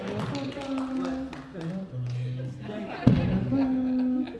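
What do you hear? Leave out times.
Voices and held notes in a large, echoing hall.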